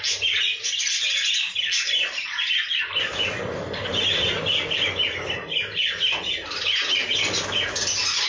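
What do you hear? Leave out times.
A flock of budgerigars chattering and chirping continuously in a dense, overlapping warble, with wings fluttering now and then as birds fly between perches.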